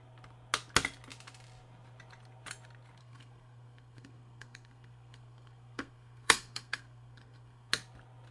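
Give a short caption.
Scattered plastic clicks and snaps as a Dish Network remote control's plastic case is handled and pried apart.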